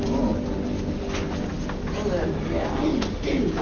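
The last held chord of the prelude fades out in the first half-second. Then come low, indistinct voices with scattered rustles and small knocks.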